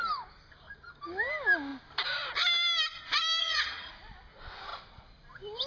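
White cockatoos calling: about five loud squawking calls that rise and fall in pitch, the strongest two in the middle a second apart, with quieter gaps between.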